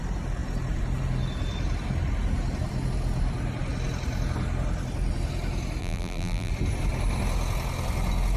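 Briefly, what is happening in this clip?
Steady city street traffic noise: a continuous low rumble of passing cars with no single event standing out.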